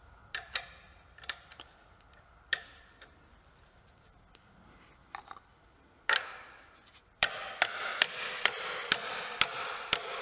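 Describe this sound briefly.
A hammer striking a steel tube slipped over a knife tang, driving a stack of wet leather washers down tight.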